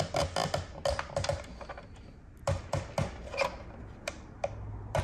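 Quick small plastic clicks and taps as wiring and a connector are pressed into the clips of a fuel pump module, a dense run of clicks over the first second and a half, another cluster around three seconds in, then a few single clicks.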